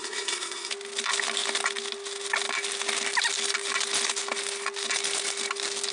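Taped bubble wrap crinkling and crackling in irregular bursts as hands pick at it and pull it apart, over a faint steady hum.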